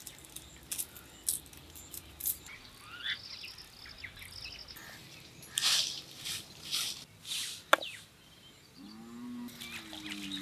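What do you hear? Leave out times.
Birds chirping in rural outdoor quiet, with a few sharp clicks and scraping sounds.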